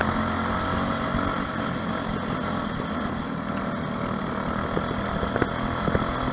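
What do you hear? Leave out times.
Briggs & Stratton LO206 four-stroke single-cylinder kart engine running hard, heard on board the kart, its pitch rising and falling a little as it laps the oval.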